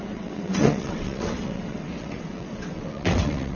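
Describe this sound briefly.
Doors of a 71-623-02 (KTM-23) tram closing, heard from outside the car.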